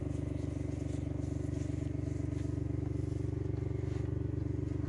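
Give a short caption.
Small utility vehicle's engine running with a steady drone.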